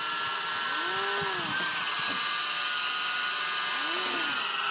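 Air Hogs Gryphon toy RC helicopter's small electric motors and rotors running with a steady high whine. A lower whir swells up and falls back twice.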